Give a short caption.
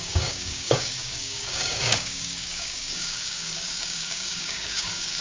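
Potstickers sizzling in hot oil in a frying pan as they brown on the bottom: a steady hiss.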